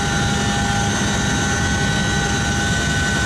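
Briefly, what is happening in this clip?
CH-47 Chinook helicopter's twin turboshaft engines and drive system running steadily on the ground, heard from inside the open-ramp cargo cabin: a loud, unbroken turbine whine with several high steady tones over a low rumble.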